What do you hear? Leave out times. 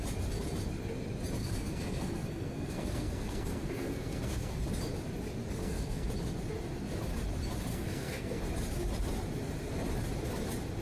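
Freight train of loaded container wagons rolling past close by: a steady rumble with the wheels clacking rhythmically over the rail joints.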